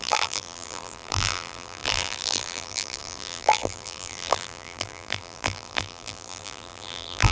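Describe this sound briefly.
Hatchet splitting kindling on a wooden stump.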